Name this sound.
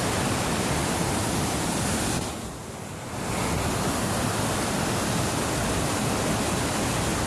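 waterfall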